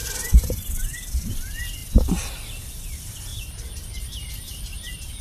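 Summer outdoor ambience: a steady high insect hum with several short, faint rising bird chirps. Two dull thumps land in the first half.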